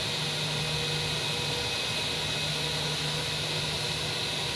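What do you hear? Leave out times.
Jet airliner engines running steadily: a constant loud drone with a high whine and a low hum, without any change in power.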